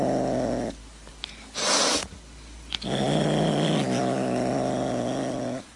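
Tabby kitten growling low with a wooden stick held in its mouth and paws, guarding it. A long growl stops about a second in, a short breathy rush follows, and a second growl runs from about three seconds to near the end.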